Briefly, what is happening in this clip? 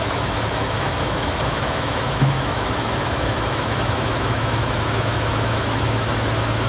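Heavy machinery running steadily, an engine with a constant low hum under a high hiss.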